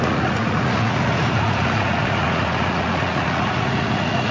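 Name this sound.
diesel engine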